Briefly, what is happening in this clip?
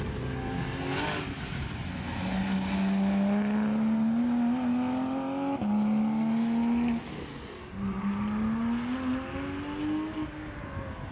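Porsche 911 GT3 (991.2) with its naturally aspirated 4.0-litre flat-six, accelerating hard in several runs. Each run is a rising engine note that drops sharply at each upshift and climbs again.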